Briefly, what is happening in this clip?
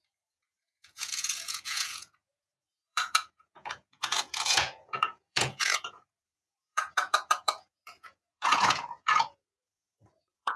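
Plastic and wooden toy cutting fruit being handled: repeated short rasping rips as the hook-and-loop-joined halves are pulled apart, mixed with clicks and knocks of the pieces and the wooden toy knife against a wooden cutting board.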